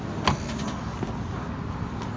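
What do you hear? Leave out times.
Car door being opened from inside.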